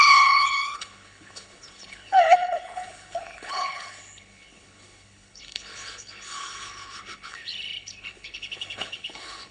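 A woman wailing in tears in a high voice: a loud drawn-out cry at the start, then two shorter cries over the next few seconds, followed by fainter high chirping sounds.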